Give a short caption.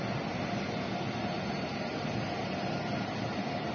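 Boeing 737 jet engines running steadily at low taxi power, an even rushing drone with no rise or fall.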